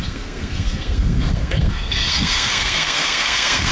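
Wind rumbling on the microphone, with a steady hiss setting in about halfway through.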